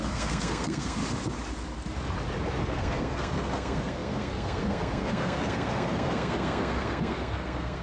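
Sea waves washing and splashing against the concrete tetrapods of a breakwater, with wind buffeting the microphone. Two short knocks sound about half a second in.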